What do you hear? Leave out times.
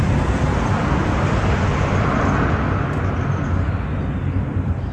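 Outdoor ambience: a steady low rumble.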